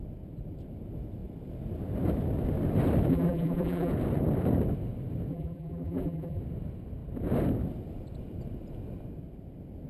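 Wind buffeting the microphone of a camera in paraglider flight. It rises to a loud rush about two seconds in and holds for a few seconds, then comes back in two short gusts later on.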